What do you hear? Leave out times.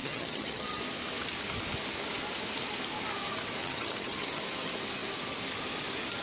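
Heavy rain falling, a steady hiss with no breaks.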